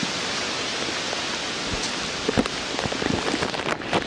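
Hurricane rain pouring in a steady hiss, with scattered sharp taps of drops striking the camera close by.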